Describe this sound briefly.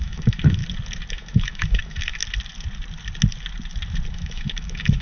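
Underwater ambience heard through an action camera's housing: a low rumble of moving water under a constant crackle of small clicks.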